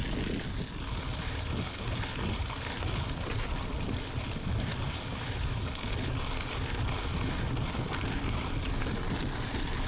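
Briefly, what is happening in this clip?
Wind buffeting the microphone on a mountain bike riding a gravel forest road, over a steady low rumble, with tyres crunching and the bike rattling as it rolls over the loose surface.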